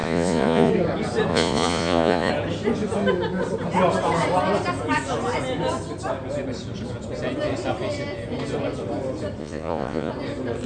Klostergasse, Zentrum, Leipzig, Deutschland - Restaurant 'Cafè Madrid' - Innenhof | restaurant 'Cafè Madrid' - courtyard
Gäste unterhalten sich, Teller klappern, Kellner servieren Essen und Getränke |
conversations among guests, dinnerware rattle, waiter serving food and drinks